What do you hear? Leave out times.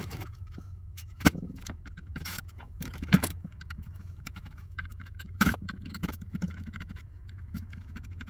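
Irregular clicks, clinks and scrapes of a computer graphics card being dismantled by hand, as metal brackets, screws, heat-sink parts and hand tools are handled and set down on a wooden bench. A steady low hum runs underneath.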